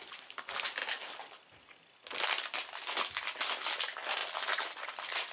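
Dense crinkling, crackling noise made of many small clicks, with a brief pause about one and a half seconds in.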